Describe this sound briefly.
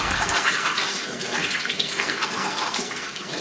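Wet napa cabbage leaves squeezed and turned by hand in a stainless-steel mesh colander, with water dripping off them as the rinsed cabbage drains. Soft, steady handling noise with many small wet clicks.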